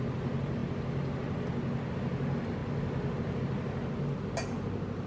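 Steady low room hum, with a single light clink of a serving spoon against a plate about four and a half seconds in as salad is spooned out.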